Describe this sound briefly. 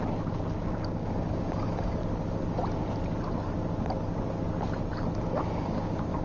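Fishing boat sitting on the water.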